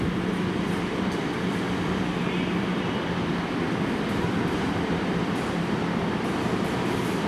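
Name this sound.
bus engine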